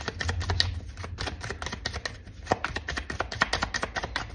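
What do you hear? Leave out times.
A tarot deck being shuffled by hand: a quick, irregular run of soft card clicks and slaps over a low steady hum.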